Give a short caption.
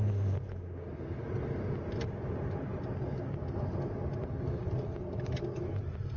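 VAZ 1.6-litre eight-valve engine with a 56 mm throttle body, heard from inside the car, droning steadily under throttle.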